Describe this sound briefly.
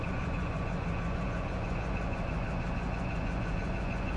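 Caterpillar D11 bulldozer's diesel engine being started: a steady tone and a short horn blast.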